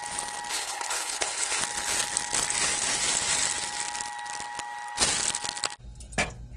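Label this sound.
saucepan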